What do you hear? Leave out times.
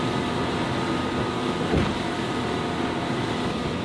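Haines Hunter 680 fishing boat under way at speed: a steady engine drone mixed with water rushing along the hull and wind on the microphone.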